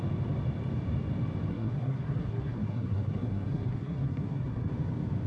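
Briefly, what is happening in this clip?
Singapore MRT Circle Line train running, heard from inside the carriage as it pulls into a station: a steady rumble with a steady motor hum under it and a few faint high squeaks.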